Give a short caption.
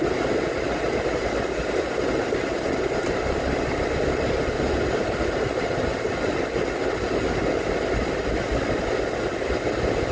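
Steady running noise of a car driving slowly.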